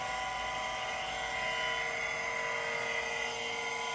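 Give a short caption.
Harig 618 surface grinder's spindle motor running steadily with the grinding wheel spinning: a steady whine made of several held tones.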